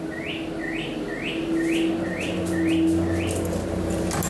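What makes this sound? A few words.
closet door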